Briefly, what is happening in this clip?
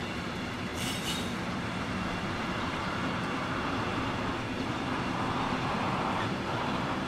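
A train running past on the line.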